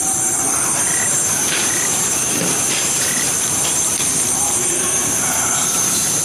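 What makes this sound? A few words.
insects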